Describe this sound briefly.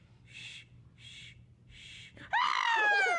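Baby laughing: four short breathy gasps.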